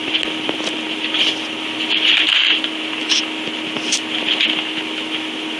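Two cats shifting against a cardboard box while one grooms the other, making scattered soft rustles and clicks. A louder scrape comes about two seconds in. A steady low hum runs underneath.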